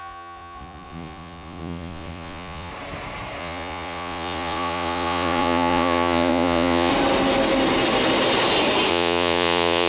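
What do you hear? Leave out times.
A double-deck commuter train passing close by: a whine slowly falling in pitch as it approaches.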